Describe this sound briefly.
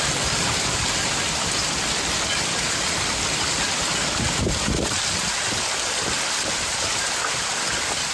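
Hailstones and rain pelting a grassy lawn in a dense, steady patter.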